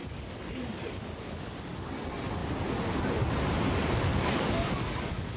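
Rushing roar of a tsunami surge breaking and pouring ashore, mixed with wind buffeting the microphone of an amateur camcorder. It swells to its loudest about three and a half seconds in.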